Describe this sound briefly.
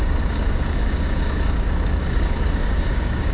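Heavy truck's engine running steadily, a constant low drone with an even wash of noise above it.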